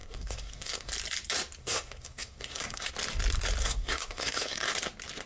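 A trading-card pack wrapper being torn open and crinkled by hand: irregular crackling and rustling, with sharper crackles about one and a half seconds in and near the end.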